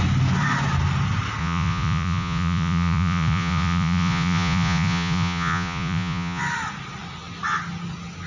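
A low rumble that slowly fades, with a few short calls: one about half a second in, then three about a second apart near the end.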